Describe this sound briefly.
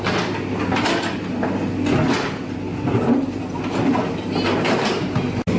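Diesel engine of an excavator running with a steady drone as its steel bucket digs and scrapes through broken concrete and soil, with frequent clanks and knocks of rubble against the bucket.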